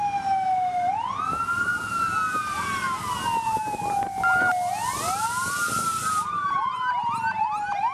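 Fire truck sirens. One wails in long cycles, falling slowly and then rising quickly about every four seconds, while a second siren overlaps it with short, fast rising sweeps.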